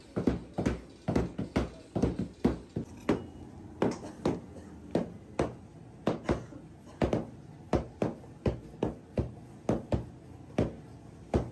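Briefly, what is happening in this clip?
Heavy mallets pounding sesame candy dough on stone slabs, several workers striking in turn.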